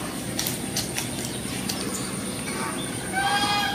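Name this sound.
kitten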